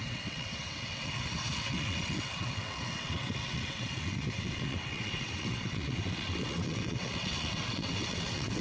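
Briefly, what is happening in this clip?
Twin-engine jet airliner's engines running at high power on the runway: a steady loud roar with a high whine over it.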